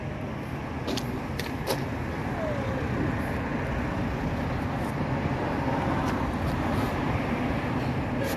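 Steady low outdoor rumble, slowly growing louder, with a few faint clicks between one and two seconds in.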